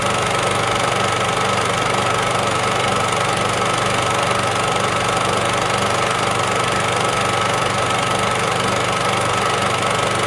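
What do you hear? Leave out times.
A steady, unchanging hum with a hiss over it: the background noise of an old 1945 newsreel soundtrack.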